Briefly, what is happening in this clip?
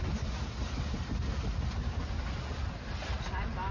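Wind rumbling steadily on the microphone and water rushing along the hull of a sailing yacht under way in a fresh breeze of about 17 knots.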